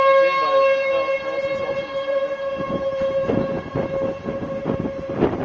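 Outdoor tornado warning siren sounding a steady single-pitch wail that slowly fades, with rough bursts of noise in the second half.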